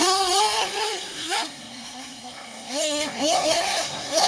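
Kyosho Mad Force nitro monster truck's LRP engine revving, its whine rising and falling with the throttle. About two seconds in it drops to a lower, steadier note, then revs up and down again from about three seconds.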